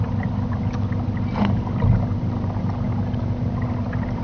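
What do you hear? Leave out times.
Kayak moving on the water: a steady low rumble of water and wind noise.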